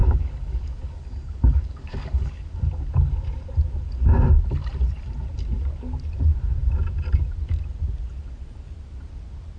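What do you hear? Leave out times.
Water slapping and lapping against a plastic kayak's hull in irregular bursts.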